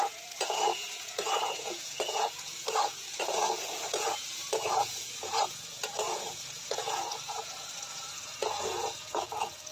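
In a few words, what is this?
stirring pan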